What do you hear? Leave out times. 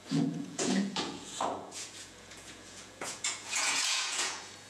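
Kitchen dishes and utensils clinking and knocking as they are picked up and set down, in three clusters.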